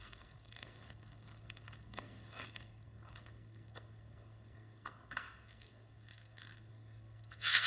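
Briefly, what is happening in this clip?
Pink glitter slime being pulled from a plastic container and stretched and squished by hand, giving sticky crackling and popping sounds at irregular intervals.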